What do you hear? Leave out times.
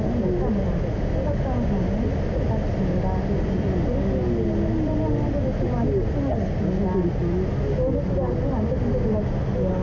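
Steady low rumble of a Boeing 787's cabin on the ground, heard from a window seat.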